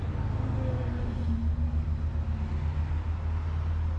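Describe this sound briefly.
A steady low rumble and hum with a faint hiss above it.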